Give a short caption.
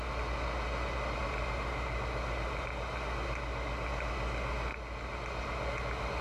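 Steady drone of a Pipistrel Virus light aircraft's Rotax 912 four-cylinder engine and propeller, heard from the cockpit, dipping briefly in loudness a few times.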